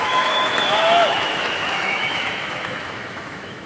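Audience applause, swelling in the first second or so and then fading away by the end.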